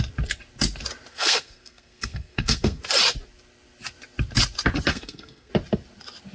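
Blue painter's tape being pulled and pressed down in layers around a pistol and its metal blocking: irregular short rips and crackles, the longest pulls about a second in and again around two and a half seconds in.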